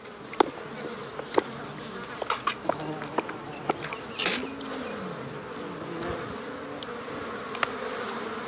Ferme de Belleprade - A young calf is born during the night, he suck his mother pie with a lot of fly around.
A young calf is born during the night, he suck his mother pie with a lot of fly around.
Recorded in a field from the 'Ferme de Belleprade' on the morning of July, 18th, 2013.
Recorded with a MS Setup (Schoeps CCM41+CCM8) and a Sound Devices 788T Recorder.